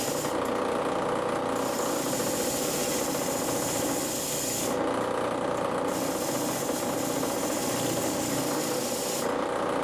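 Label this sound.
power tool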